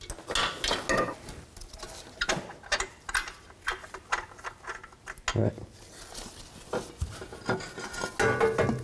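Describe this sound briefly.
Irregular metallic clinks and knocks as a Chevrolet Traverse's rear catalytic converter and exhaust pipe are worked loose by hand, metal knocking on metal, in clusters with short pauses.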